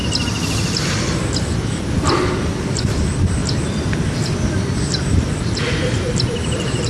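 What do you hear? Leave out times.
Rural outdoor ambience.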